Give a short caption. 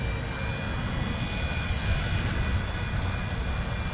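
WLtoys V911 four-channel fixed-pitch RC helicopter in flight, its small electric motors and spinning rotor giving a steady high whine, with wind rumbling on the microphone.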